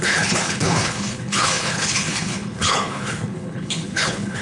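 A man breathing hard through press-ups: short, forceful breaths out about every second or so, the loudest about a second in, over a steady low hum.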